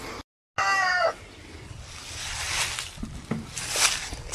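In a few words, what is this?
chicken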